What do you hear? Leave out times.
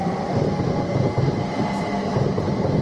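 Southern Class 377 Electrostar electric multiple unit pulling away and accelerating. Its traction motors whine, rising steadily in pitch as it gathers speed, over the rumble of wheels on the rails with scattered clicks.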